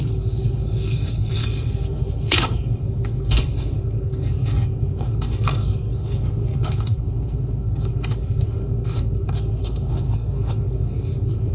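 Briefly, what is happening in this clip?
Hands handling the plastic base and parts of a Hoover upright vacuum cleaner: scattered clicks and light scrapes.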